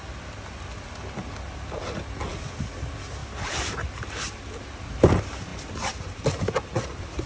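Cardboard box being opened by hand: the flaps scrape and rustle, with one sharp thump a little past halfway and a few lighter knocks after it, over a low steady hum.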